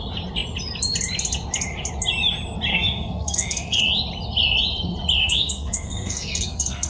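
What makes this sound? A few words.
songbirds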